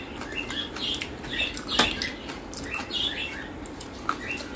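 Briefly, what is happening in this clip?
Close-miked eating sounds: wet chewing and lip smacks, with fingers squishing rice and dal on a metal plate, as many small squeaky clicks.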